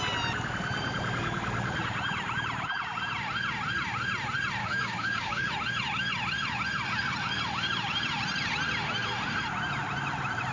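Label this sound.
police siren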